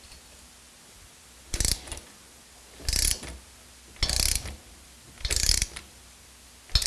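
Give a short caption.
Ratchet wrench working a socket on the cylinder-head nuts of an AeroVee engine, tightening them to seat the head.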